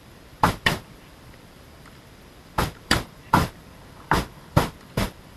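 Tennis serve and rally on a hard court: nine short, sharp pops of rackets striking the ball and the ball bouncing, the loudest about halfway through.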